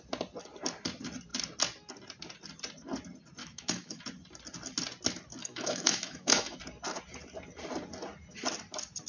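Irregular small clicks and taps of hard plastic as white plastic standoffs are pushed and snapped into the mounting holes of an Orange Pi single-board computer and its plastic mount.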